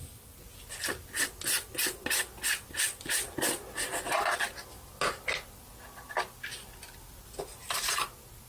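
Screw lid of a jar of aloe vera soothing gel being twisted off: a run of short scraping clicks about three a second, then a few scattered clicks and a brief cluster of rubbing as the jar is handled.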